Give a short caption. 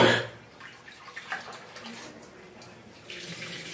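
Soaked rice being rinsed under a tap.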